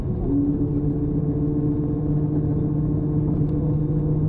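Cabin noise of an Airbus A321 rolling out after touchdown: a steady rumble of engines and airframe, joined about half a second in by a steady engine hum that makes it a little louder.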